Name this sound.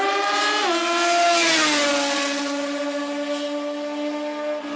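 race car engine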